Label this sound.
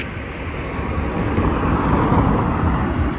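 whistle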